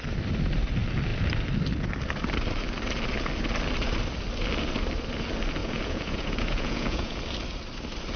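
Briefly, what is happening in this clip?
Heavy wind rush buffeting the microphone while travelling at speed, with a deep rumble that swells and eases in gusts.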